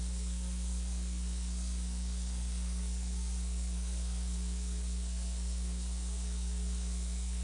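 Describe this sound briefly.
Steady electrical hum under a constant hiss, with no programme sound.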